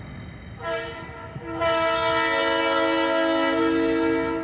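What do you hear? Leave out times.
Air horn of a GP-38 diesel locomotive, out of sight, sounding a chord of several tones.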